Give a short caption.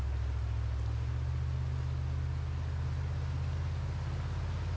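Small mountain creek rushing steadily.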